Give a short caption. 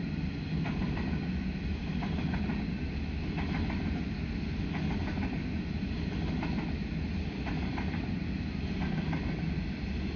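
Empty coal hopper wagons of a long freight train rolling past: a steady low rumble of wheels on rail.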